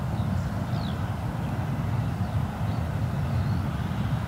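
Outdoor ambience: low wind noise buffeting the microphone, with faint, scattered high bird chirps.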